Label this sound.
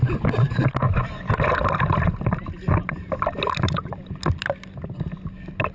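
water splashing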